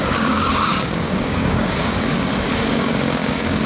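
Several quarter midget race cars' small single-cylinder Honda engines running together at racing speed: a loud, steady drone.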